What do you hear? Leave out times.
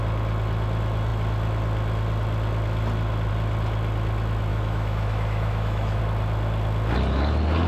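Oliver 1555 tractor engine running steadily under the operator's seat.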